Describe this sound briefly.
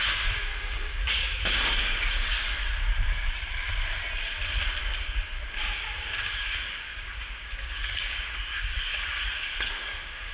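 Hockey skate blades scraping and carving across the rink ice, with a low wind rumble on the skater's body-worn camera microphone. A few sharp clacks stand out along the way.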